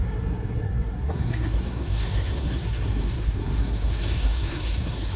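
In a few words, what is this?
sizzling eggs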